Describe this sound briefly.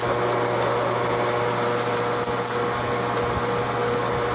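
Steady low workshop hum, with a few faint ticks and light scratches from a pen marking out an outline on a walnut gunstock forend.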